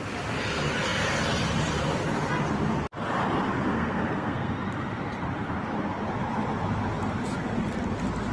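Street traffic: car engines and tyre noise running steadily, with a sudden split-second dropout about two and a half seconds in.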